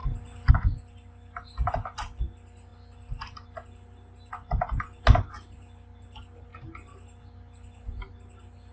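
Computer keyboard being typed on in short, irregular bunches of key taps, with the loudest strokes about two and five seconds in, over a faint steady hum.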